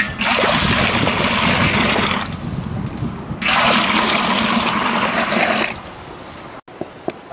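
Water pouring or gushing in two bursts of about two seconds each.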